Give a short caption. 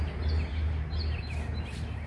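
Wild birds chirping and singing in short, repeated high phrases, with several calls overlapping, over a steady low rumble.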